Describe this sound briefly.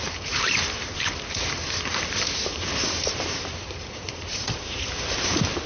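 Nylon tent fabric rustling and swishing as shock-corded tent poles are fed through it and bent into arches, with scattered sharp clicks and knocks from the poles.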